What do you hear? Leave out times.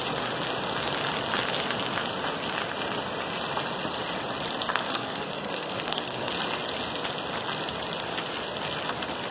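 Heavy tropical downpour falling on a water-covered paved street, a steady dense hiss dotted with many small sharp drop hits.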